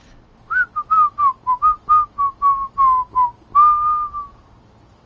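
A person whistling a short tune: about a dozen quick notes, then one longer held note.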